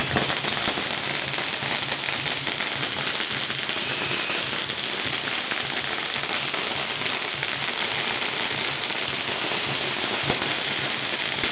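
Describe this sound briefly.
Long strings of Chinese firecrackers going off together in a loud, dense, unbroken crackle of rapid pops.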